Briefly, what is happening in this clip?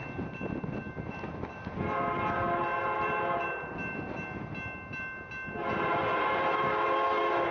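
A BNSF freight locomotive's air horn sounds the grade-crossing signal: two long blasts, a short one and a final long one that drops in pitch as the locomotive passes. Low rumble and wind noise run underneath.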